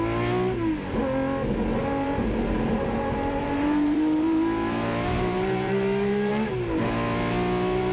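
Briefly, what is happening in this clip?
BMW M1 Procar's straight-six racing engine under hard acceleration, heard from inside the cockpit.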